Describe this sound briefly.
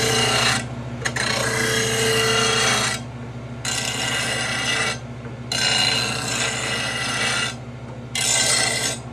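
RBG-712 lawn mower blade sharpener grinding a steel mower blade.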